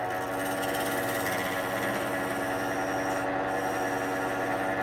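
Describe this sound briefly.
Wood lathe running with a steady motor hum that wavers slightly in pitch, while a hand-held gouge scrapes and cuts the spinning wooden blank of a large mortar.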